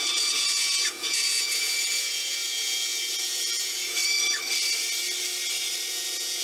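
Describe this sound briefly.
Table saw running and cutting through a block of ipe hardwood, its blade dirty; the blade's pitch sags a little and recovers several times as the wood is fed.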